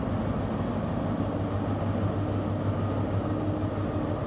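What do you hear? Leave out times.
Class 43 HST power car with an MTU diesel engine, running steadily as the train rolls into the platform and comes to a stop.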